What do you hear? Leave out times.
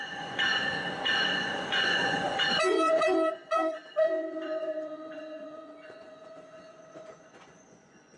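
NJ Transit Multilevel commuter train arriving.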